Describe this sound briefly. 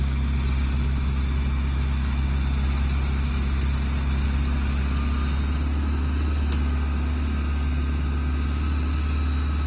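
Sidewalk tractor's engine running steadily under load as its front-mounted snowblower throws snow.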